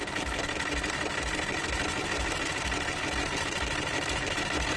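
Chaika 144A electric sewing machine running steadily, stitching a decorative seam through fabric.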